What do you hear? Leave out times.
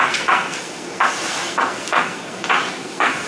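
Chalk writing on a blackboard: about a dozen short, irregular taps and scrapes of the chalk as symbols are written.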